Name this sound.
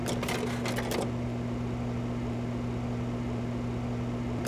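machine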